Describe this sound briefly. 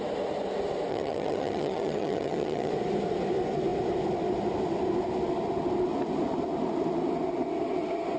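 GoFast amateur rocket's solid-fuel motor burning during the climb, heard through a camera mounted on the rocket's body.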